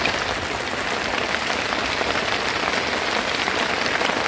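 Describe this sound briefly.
Steady rain falling on wet, stony ground, a dense patter of drops.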